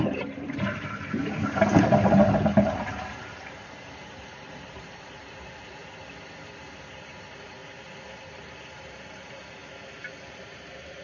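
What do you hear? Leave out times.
A toilet flushed by its lever.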